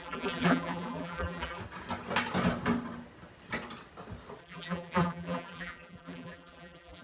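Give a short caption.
Kitchen clatter at the stove as ramen noodles cook: many small clicks and knocks of pots, dishes and utensils.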